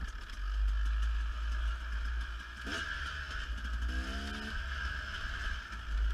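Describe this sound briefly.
Dirt bike engine running under load and revving up through the gears several times, with heavy wind buffeting on the microphone and scattered clatter of stones and the bike's parts.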